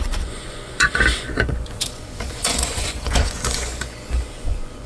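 Scattered clicks and light knocks as a small circuit board in a plastic holder is handled and turned round on the workbench.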